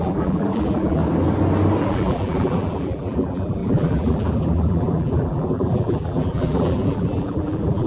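Interior rumble of a 2017 Hyundai New Super Aerocity high-floor city bus driving, heard from the front of the cabin: a steady low engine and road drone with small knocks.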